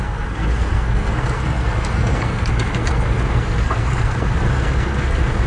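Vehicle engine running as the vehicle drives slowly over a rough stony track, heard from inside the cab. It is a steady low rumble with a few scattered sharp clicks and knocks from the body and stones.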